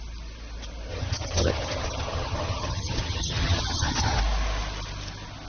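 A low rumble that swells to a peak about four seconds in and then fades, with faint high ticks over it.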